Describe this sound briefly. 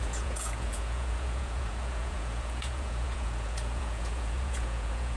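A person eating fried chicken by hand, biting and chewing: a few scattered sharp clicks and crackles.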